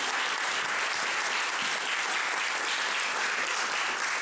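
Audience applauding, a steady continuous clapping.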